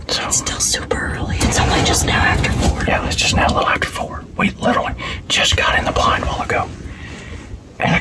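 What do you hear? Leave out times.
People whispering to one another in short phrases with brief pauses.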